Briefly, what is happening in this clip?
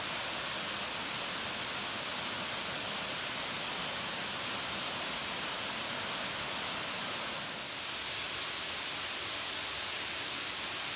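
Water overflowing a dam spillway, pouring down the concrete wall and splashing over rock steps into the pool below: a steady rushing hiss.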